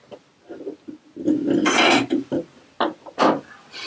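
Handling sounds of a metal tapestry needle, silk yarn and a small basswood loom on a wooden tabletop: scattered small ticks, a longer rustle in the middle, and two sharper taps near the end.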